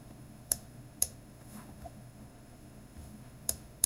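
Three sharp computer-mouse clicks, about 0.5, 1 and 3.5 s in, as chess moves are made on screen, over near silence.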